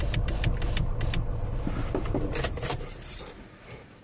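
A car's engine idling with a low rumble, under repeated light metallic jingling and clicking that thickens into a burst about two and a half seconds in. The rumble then stops and the sound dies away near the end, as when the engine is switched off.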